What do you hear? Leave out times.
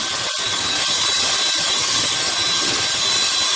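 Electric hand mixer running steadily, its beaters whipping eggs and sugar in a plastic bowl, with a steady high whine from the motor.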